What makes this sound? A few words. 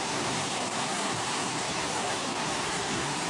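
waterfall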